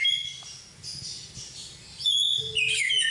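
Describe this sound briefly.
White-rumped shama (murai batu) singing in several short bursts of rich, fast, sweeping notes, with brief pauses between phrases.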